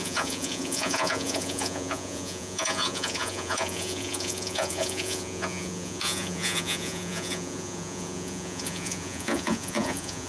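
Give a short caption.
Metal clicks and clinks of a wrench working a car's oil pan drain plug loose by hand.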